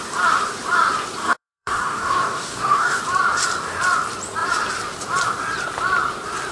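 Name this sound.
bird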